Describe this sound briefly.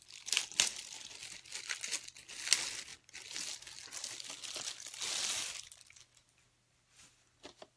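Thin clear plastic bag crinkling and rustling as it is pulled open and a box is drawn out of it.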